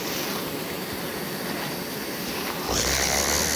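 Fried blue crab pieces sizzling in a reducing sauce in a stainless wok as they are tossed with silicone spatulas. About three seconds in, the sizzle grows louder for about a second.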